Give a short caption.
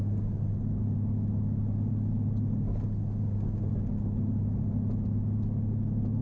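Nissan 370Z's 3.7-litre VQ V6 through a Greddy single RS exhaust with Motordyne art pipes, droning steadily at cruise, heard from inside the cabin.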